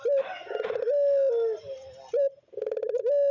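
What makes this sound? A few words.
dove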